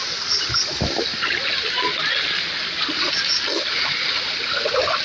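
A shallow river running with a steady rush, with scattered small splashes of water as a child is washed standing in it.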